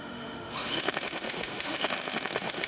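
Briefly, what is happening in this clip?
Domestic sewing machine stitching a pleat into kameez fabric.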